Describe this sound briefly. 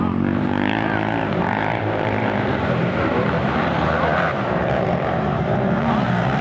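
Several racing quad (ATV) engines revving hard together as the pack races around a dirt motocross track; their pitch keeps rising and falling as the riders accelerate, shift and back off for turns and jumps.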